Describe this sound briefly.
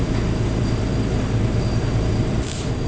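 MIG welding on steel.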